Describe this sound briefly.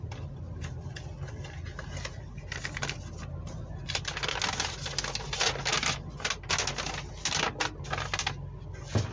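Plastic trays of a children's art set and a sheet of paper being handled and set down on a table: irregular clicks, taps and short rustles.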